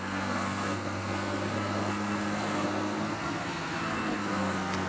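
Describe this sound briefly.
Diesel engines of a crawler bulldozer and tracked excavators running as they work, the engine note shifting a little in pitch now and then, under blustery wind buffeting and crackling on the microphone.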